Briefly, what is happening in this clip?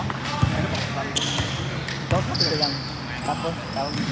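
Indistinct voices echoing in a large gym, with a basketball bouncing now and then on the hardwood court and occasional short high squeaks like sneakers on the floor, over a steady low hum.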